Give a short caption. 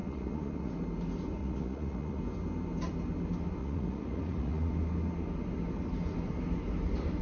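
Hankai Tramway streetcar running between stops, heard from inside the car: a steady low rumble of wheels on rail and motors, with a couple of sharp clicks.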